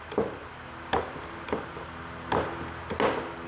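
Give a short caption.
A series of about seven sharp knocks and taps at uneven intervals.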